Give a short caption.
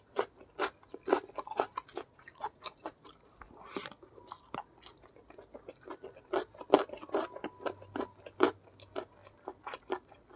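Close-miked chewing of a hand-fed mouthful of rice with blood cockles in chili sambal and petai beans.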